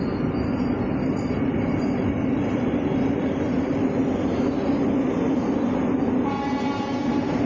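Vande Bharat Express electric train set running past, a steady rumble of its wheels on the rails. About six and a half seconds in, a short horn sounds for about a second.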